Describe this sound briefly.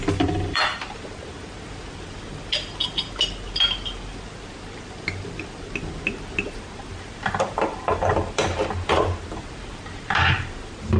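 Clicks and knocks of an electric kettle and kitchenware being handled on a countertop.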